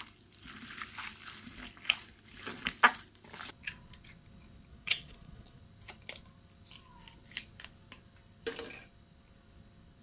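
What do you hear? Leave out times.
Hands squishing and mixing slime loaded with beads and glitter on a glass plate: a dense run of quick crackling, popping squelches that thins out after the first two-thirds.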